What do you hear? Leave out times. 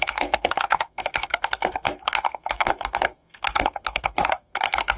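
Continuous typing on a Rakk Lam-Ang Pro mechanical keyboard with lubed Durock L7 linear switches and Durock plate-mount stabilizers.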